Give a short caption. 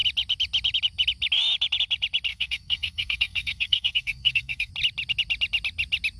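Kingfisher nestlings in their earth burrow giving begging calls.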